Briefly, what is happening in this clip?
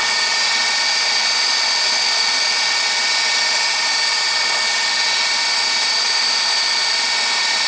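Handheld burnishing/polishing machine with a red abrasive drum wheel running against an aluminium tube in a lathe: a steady high motor whine with a gritty rasp.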